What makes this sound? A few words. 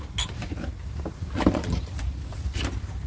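knocking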